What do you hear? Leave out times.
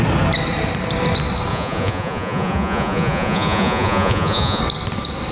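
Basketball game on a hardwood gym floor: sneakers squeaking in many short, high chirps, with sharp knocks of the ball bouncing and feet landing, over the low rumble of the large gym.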